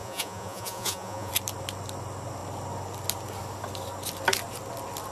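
Irregular crinkles and crackles of a foil balloon being handled while duct tape is wrapped around its neck.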